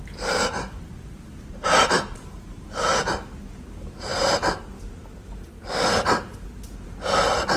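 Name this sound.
breathing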